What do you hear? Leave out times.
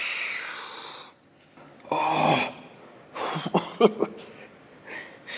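A man breathing hard and groaning in exhaustion straight after a maximum-repetition set of bench press.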